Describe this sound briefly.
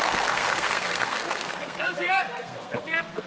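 Crowd noise in a gym dies away after a made free throw.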